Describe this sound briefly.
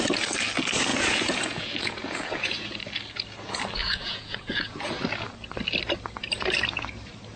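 Irregular crunching, rustling and scattered clicks of handling on snowy ice, as clothing, boots and gear shift beside an ice-fishing hole.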